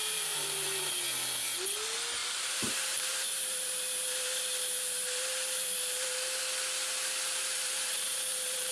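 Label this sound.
angle grinder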